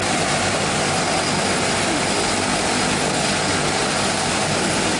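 Small aircraft's engines running steadily in flight: a loud, even drone with a low hum through it.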